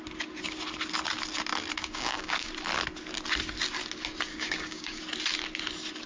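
Plastic and foil packaging of trading-card sleeved booster packs crinkling and tearing as the packs are worked out of their sleeves, in a dense run of irregular crackles.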